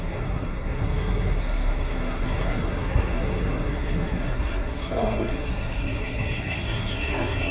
Ascolto il tuo cuore, città. I listen to your heart, city. Several chapters **SCROLL DOWN FOR ALL RECORDINGS** - Shopping in the time of COVID19
Wednesday March 11 2020. Following yesterday evening recording: walking in the square market at Piazza Madama Cristina, district of San Salvario, Turin the morning after emergency disposition due to the epidemic of COVID19.
Start at 11:50 a.m., end at h. 12:15 p.m. duration of recording 25'1O''
The entire path is associated with a synchronized GPS track recorded in the (kml, gpx, kmz) files downloadable here: